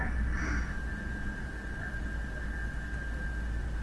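Steady low electrical hum with a faint, thin high-pitched whine held from about a second in, and a couple of faint brief noises near the start.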